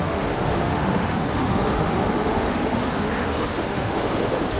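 Steady rush of water in a shallow water-park wave pool, with the distant voices of a crowd faintly over it.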